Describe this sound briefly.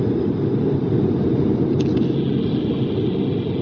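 Chance steel roller coaster train running on its track, heard as a steady low rumble echoing through a large indoor park hall.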